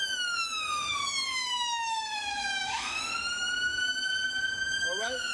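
Emergency vehicle siren wailing loud: its pitch falls slowly, swoops back up about two and a half seconds in, climbs for two seconds, then starts falling again near the end.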